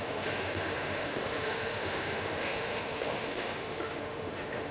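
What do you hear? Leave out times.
A spatula stirring and scraping thick radish halwa around an aluminium kadai, steady throughout with a soft sizzle as the mixture is cooked down until it thickens, and an occasional light click of the spatula on the pan.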